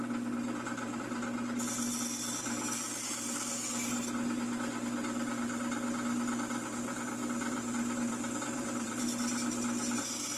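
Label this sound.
bandsaw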